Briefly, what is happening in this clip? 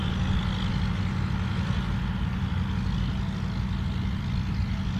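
Road traffic.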